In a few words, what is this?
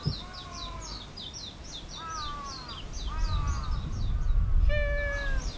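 cat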